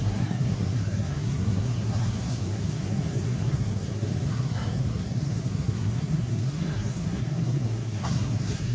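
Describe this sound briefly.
Steady low rumbling outdoor noise, with faint short chirps now and then.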